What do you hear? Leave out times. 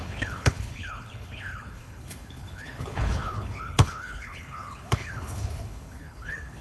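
Basketball game.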